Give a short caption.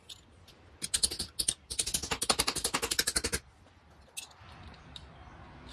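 Blacksmith's hand hammer striking steel on an anvil.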